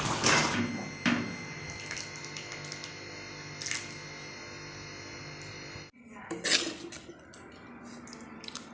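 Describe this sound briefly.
A steel ladle clinks a few times against a metal kadhai of chicken curry over a steady hiss.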